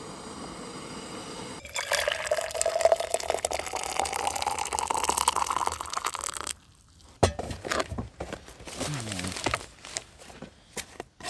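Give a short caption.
Liquid pouring into a container in stretches.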